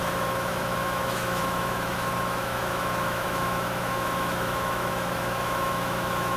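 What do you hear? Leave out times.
Forklift engine running steadily.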